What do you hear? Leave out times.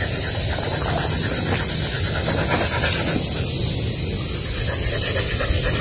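Australian Kelpie panting, over a steady high drone of insects.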